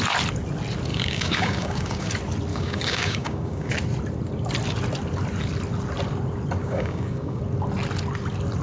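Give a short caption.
Steady low rumble of wind and water lapping against shore rocks.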